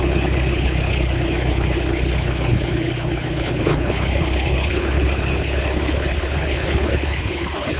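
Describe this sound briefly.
A motor vehicle engine running steadily, with wind on the microphone.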